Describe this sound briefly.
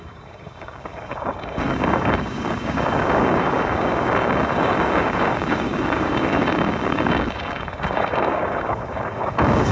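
Motorbike on the move.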